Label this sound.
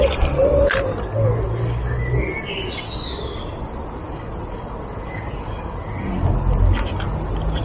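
bird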